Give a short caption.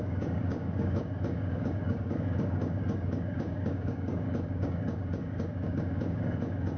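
Air-cooled 200cc single-cylinder two-stroke engine of a 2005 Yamaha Blaster running steadily through its FMF Powercore 2 exhaust, freshly rebuilt, with a rapid even firing beat.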